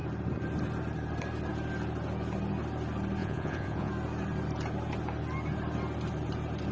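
Steady low drone of an idling engine, with faint clicks and scrapes of a knife gutting a gilthead sea bream on a tabletop.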